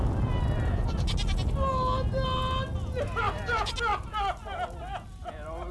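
A fireball effect's low rumble fades over the first three seconds. From about two seconds in, loud bleating, goat-like cries take over: first two held notes, then a run of wavering cries.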